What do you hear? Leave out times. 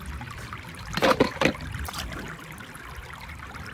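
Swimming-pool water splashing and trickling as a die-cast toy monster truck goes into the pool.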